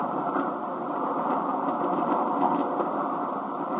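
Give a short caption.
HF-235 shortwave communications receiver tuned to 5985 kHz, giving a weak, noisy AM signal: a steady rush of static and fading with faint tones buried in it. It sounds narrow and muffled, with nothing in the treble.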